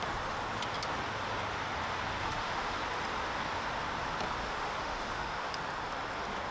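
Ground-beef koobideh kebabs on wide metal skewers sizzling over a charcoal grill: a steady hiss with a few small crackling pops.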